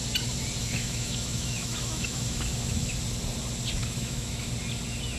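Small birds chirping in short, faint calls scattered through, over a steady high insect drone and a steady low rumble.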